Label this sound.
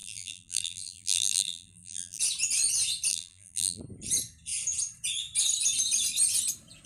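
parrot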